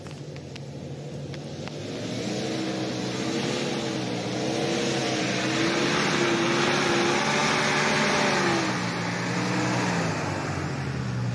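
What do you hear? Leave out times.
Off-road SUV's engine pulling as it drives up toward the camera, getting louder as it nears. Its pitch wavers up and down with the throttle.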